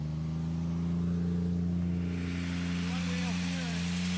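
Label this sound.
car burnout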